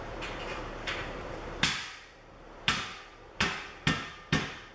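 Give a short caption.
Rubber mallet knocking the ends of a steel shelf-rack beam down into the slots of the corner uprights.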